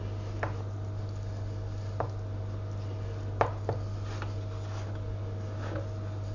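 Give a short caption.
A fork spreading a mashed sardine and fresh-cheese mixture over a slice of sandwich bread, with a few light clicks of the metal fork.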